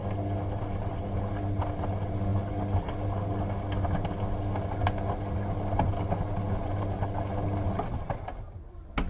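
Washing machine running: a steady motor hum with light clicks and rattles scattered through it. The sound dips about eight and a half seconds in, then a sharp click marks a louder stretch starting near the end.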